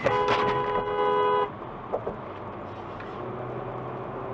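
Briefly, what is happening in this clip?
Steady road and engine noise inside a car driving on a highway.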